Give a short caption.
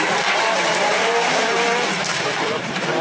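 Several rallycross car engines running hard together in a race, their pitch rising and falling as they rev through gear changes.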